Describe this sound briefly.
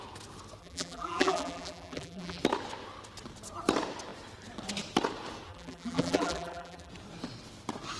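Tennis rally on an indoor carpet court: rackets striking the ball and the ball bouncing, heard as a run of sharp separate hits.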